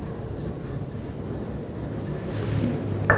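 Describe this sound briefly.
A brush softly scrubbing leftover grain powder out of a sample cup over a glass beaker.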